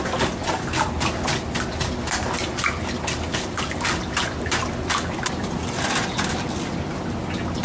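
Wire whisk beating a big bowl of raw eggs: the wires click against the bowl in a steady rhythm, about two to three times a second, with the liquid egg sloshing. The clicking thins out briefly past the middle, then picks up again near the end.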